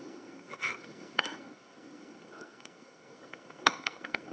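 Knife and fork cutting a slice of porchetta with crispy crackling on a plate. There are two short crisp scrapes about a second in, then a few light clicks of cutlery against the plate near the end.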